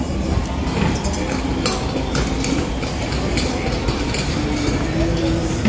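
Background hubbub of a busy clothing shop: indistinct voices over a steady low rumble, with a few sharp clicks and knocks scattered through.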